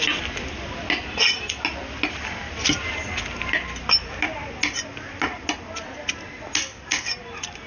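Heavy cleaver scraping scales off a fish on a wooden log block: sharp, crisp clicks with each stroke, irregular, about two a second.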